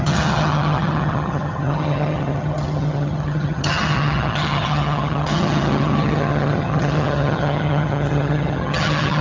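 Badminton rackets striking a shuttlecock during a rally: several sharp cracks at uneven gaps, a few seconds apart at first and then closer together in the middle, each echoing in a large sports hall.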